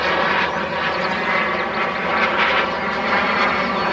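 Miniature gas-turbine engine of a radio-controlled de Havilland Vampire model jet running steadily in flight overhead, a jet rush with a thin high whine.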